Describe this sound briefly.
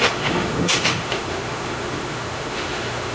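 Close-miked eating sounds: a mouthful of rice vermicelli noodles with grilled pork and raw vegetables being chewed, with scattered soft wet mouth clicks.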